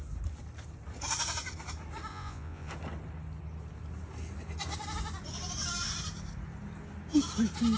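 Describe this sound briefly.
Goats bleating.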